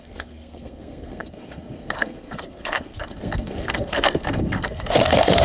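A rapid, even mechanical rattle, loud, starting suddenly about four and a half seconds in after a few scattered clicks.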